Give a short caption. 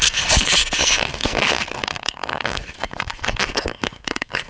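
Rubbing, scraping and knocking on a camera strapped to a dog's back as the dog moves, its fur and sweater rubbing over the microphone: a dense, irregular run of clicks and scrapes.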